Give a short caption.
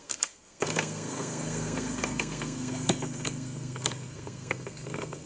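A screwdriver working a screw in the hard plastic base of a Philips blender, with a run of sharp clicks and taps.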